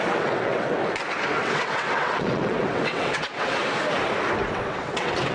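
Ice hockey on the rink: skate blades scraping the ice, with a few sharp clacks of sticks and puck.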